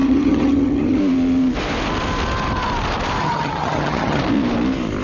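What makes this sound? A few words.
dirt bike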